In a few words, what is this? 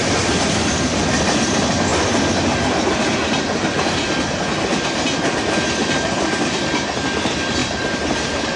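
freight train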